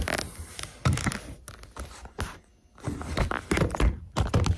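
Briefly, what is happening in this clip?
Handling noise: a string of irregular knocks and thunks with some rustling, from things being moved about close to the microphone.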